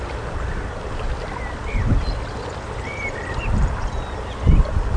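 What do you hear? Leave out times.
Outdoor wind noise: gusts buffeting the microphone in brief low thumps several times over a steady rushing background, with a few faint short chirps, likely birds.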